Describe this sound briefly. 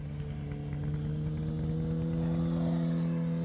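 Naked sport motorcycle accelerating out of a bend and passing close by.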